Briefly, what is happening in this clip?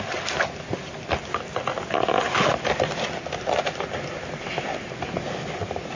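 Cardboard toy box and its plastic packaging being opened and handled by hand: scattered clicks, scrapes and crinkling.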